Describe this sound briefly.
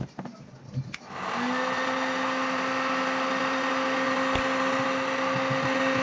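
Handheld electric heat gun running.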